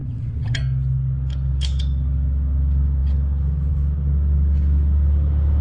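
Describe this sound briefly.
A road vehicle passing.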